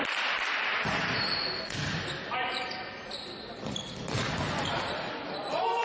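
Volleyball rally in a large echoing sports hall: the ball is struck sharply three times, about a second and a half to two and a half seconds apart, over a steady background of voices.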